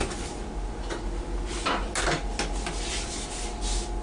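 Kitchen handling noises: a jug and utensils knocked and scraped, a cluster of sharp knocks about two seconds in, over a steady electrical hum.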